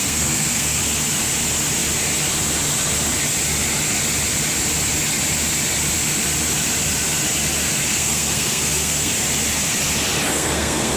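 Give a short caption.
Cabin drone of a Beechcraft BE-76 Duchess's twin four-cylinder Lycoming piston engines and propellers, heard from inside the cockpit.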